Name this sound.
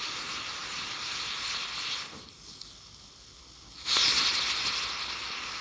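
firework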